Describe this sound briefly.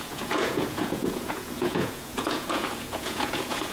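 Plastic shrink wrap and foil card packs crinkling and tearing in irregular bursts, with a few sharp clicks, as a hobby box of baseball cards is unwrapped and its foil packs are taken out.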